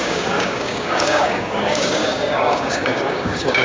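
Indistinct voices in a large hall with a few light metallic clinks.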